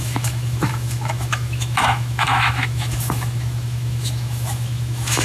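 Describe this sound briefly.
A cat pouncing and scrabbling at a cardboard box and a feather wand toy.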